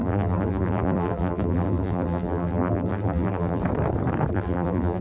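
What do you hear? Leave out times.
Steady, loud rumble of a small boat under way on open water, with wind buffeting the microphone throughout.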